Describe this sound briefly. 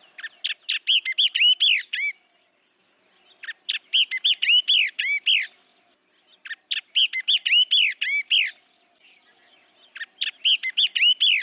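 Yellow-eyed babbler singing: rapid runs of sweet, steeply falling whistled notes, first in long runs.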